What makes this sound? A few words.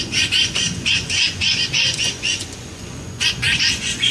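animal calls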